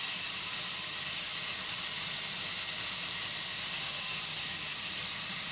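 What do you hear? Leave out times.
Sawmill machinery running steadily.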